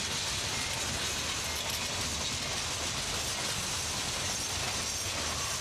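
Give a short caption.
CN freight train passing close by.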